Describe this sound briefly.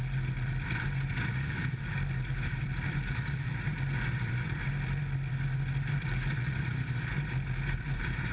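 Microstock dirt-track race car's engine running loudly at a nearly steady pitch, heard from inside the car's cockpit.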